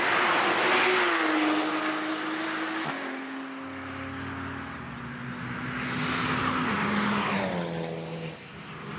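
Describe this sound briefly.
Cars driven hard on a race track, passing by one after another, about five in a row. Each engine note rises to a peak and drops in pitch as the car goes past.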